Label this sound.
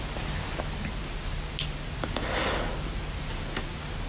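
breathing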